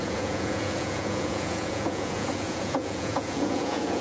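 Steady drone of drilling rig machinery running on the rig floor, with a few sharp clicks about two to three and a half seconds in.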